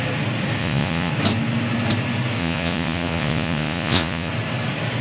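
Tractor engine running steadily, a constant low hum with a couple of faint ticks.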